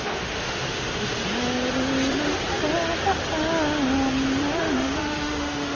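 Heavy rain falling steadily on a paved street, an even hiss throughout, with a person's voice carrying over it in drawn-out, wavering tones.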